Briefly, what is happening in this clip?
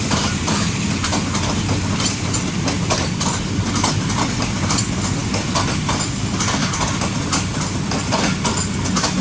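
Diesel-electric locomotive passing close by.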